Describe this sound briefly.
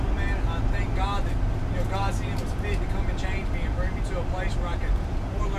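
Steady low rumble of a shuttle bus on the move, heard from inside the passenger cabin, with indistinct passenger voices over it.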